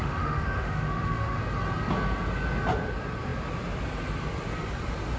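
Busy city street traffic heard through an open balcony door: a loud, steady rumble of buses, cars and scooters, with some thin high tones over it and a sharp click about three seconds in.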